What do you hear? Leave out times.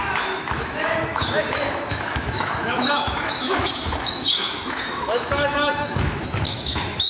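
A basketball bouncing on the court during play, amid voices of players and spectators, echoing in a large sports hall.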